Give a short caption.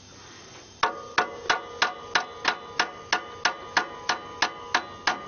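Hammer beating on a vice grip clamped to the alternator pulley nut.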